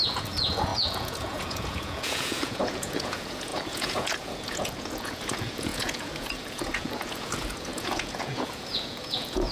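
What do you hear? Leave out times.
Chickens peeping.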